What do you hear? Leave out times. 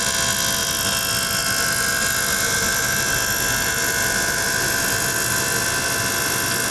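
Small water-circulation pump running steadily while it circulates water through an ultrasonic test tank, giving a whine made of several steady tones.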